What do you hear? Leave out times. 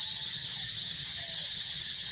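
Steady, high-pitched drone of an insect chorus, unbroken throughout, over a low rumble.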